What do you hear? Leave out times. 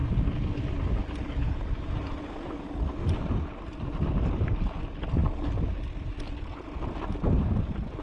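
Mountain bike rattling and knocking over a rough trail, with wind buffeting the action-camera microphone.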